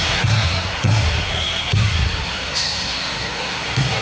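Volleyball thudding on the hardwood gym floor and being hit, echoing in the hall: three thuds in the first two seconds, then a sharper, louder hit near the end.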